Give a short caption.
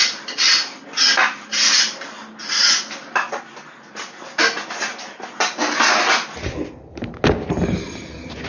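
Steel trowel scraping, scooping and spreading wet mortar over a concrete floor to level it: many irregular scrapes and clacks.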